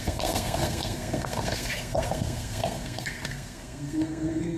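Light kitchen clatter: a run of small knocks and clinks as chopped capsicum is gathered on a wooden chopping board into a glass bowl, then a spoon working in a glass bowl of marinated chicken near the end.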